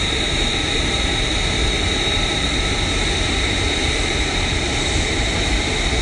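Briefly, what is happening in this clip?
F-35B's Pratt & Whitney F135 jet engine running steadily while the jet stands still on deck: a constant high whine over a loud, even rush.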